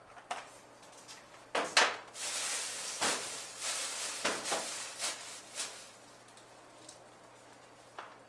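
Objects being handled and set down while cleaning: a cluster of knocks and clatters over about four seconds, with a rushing, rustling noise between them, starting about one and a half seconds in.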